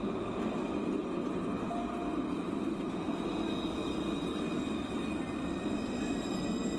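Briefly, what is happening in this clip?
Luas light-rail tram close by, running with a steady rumble of wheels on rails and thin, steady high whining tones above it.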